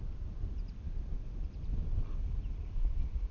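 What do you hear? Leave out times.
Wind buffeting an outdoor microphone: an uneven, gusting low rumble that grows somewhat stronger, with a few faint high chirps.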